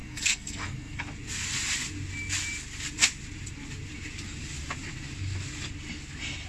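Steady low rumble of a sleeper train carriage, broken by a few sharp clicks and knocks, the loudest about three seconds in, as the berth and its metal fittings are handled.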